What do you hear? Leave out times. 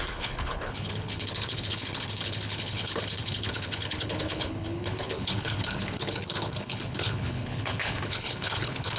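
Hand ratchet clicking fast as nuts are run down on the bolts of an exhaust clamp bracket, in several spells with brief pauses between them.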